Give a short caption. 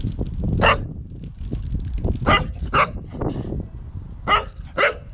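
English cocker spaniel barking repeatedly, in short runs of sharp barks with pauses between them.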